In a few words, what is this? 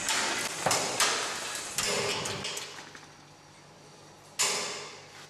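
machine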